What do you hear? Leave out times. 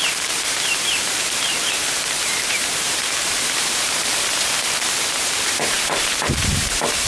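A steady, even hiss.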